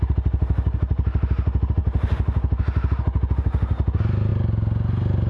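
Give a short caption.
Mahindra Mojo's single-cylinder engine running at low revs with an even, rapid beat of firing pulses as the motorcycle is ridden slowly over a sandy dirt track.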